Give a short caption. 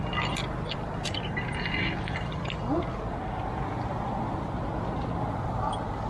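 Scattered metallic clinks of via ferrata lanyard carabiners knocking against the steel safety cable and metal rungs, over a steady background rush.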